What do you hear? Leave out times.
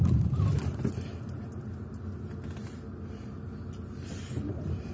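Car engine heard from inside the cabin, revving hard and dropping back again and again as the car is driven through a cone course.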